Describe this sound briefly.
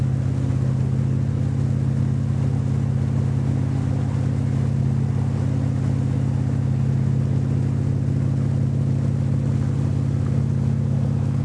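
Towing motorboat's engine running steadily at speed, holding one pitch, with the rush of water from the hull and wake.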